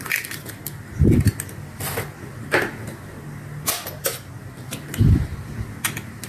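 Two chicken eggs cracked with a knife over a plastic blender jar: a series of sharp taps and shell cracks, with two dull thuds about a second in and again near the end.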